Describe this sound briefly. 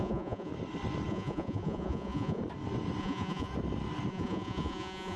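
Heavy rotator tow truck running steadily with a dense mechanical rumble and a high, steady whine over it.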